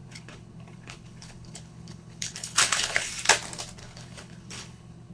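Light ticks of trading cards being flipped, then, about two seconds in, a trading card pack's foil wrapper crinkling loudly for about a second and a half as it is handled.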